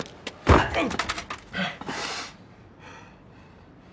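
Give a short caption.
A sudden loud crash.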